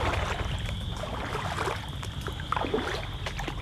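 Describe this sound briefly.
Western chorus frogs calling in a dense, steady high-pitched chorus. Scattered rustles and knocks come from movement through brush and shallow water, over a low wind rumble on the microphone.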